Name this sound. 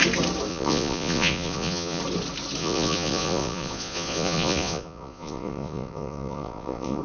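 water tap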